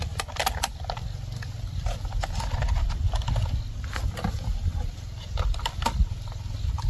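Corn cobs being worked against a bamboo tube to strip off the kernels, giving scattered, irregular clicks and crackles over a low rumble.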